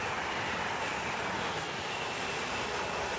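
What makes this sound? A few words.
train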